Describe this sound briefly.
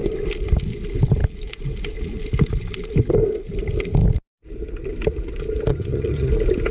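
Muffled underwater water noise, recorded with the camera below the surface: sloshing and gurgling that swells and ebbs as a snorkeler swims and kicks, over a steady low hum.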